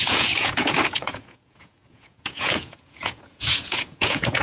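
Sheets of paper being handled and held up, rustling and crackling in short bursts: a dense run in the first second or so, then a few shorter bursts with quiet gaps between.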